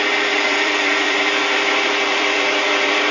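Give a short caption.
Chinese benchtop lathe running steadily with a constant motor and gear hum, while an abrasive strip held against a small part spinning in the chuck adds a rubbing hiss in stretches.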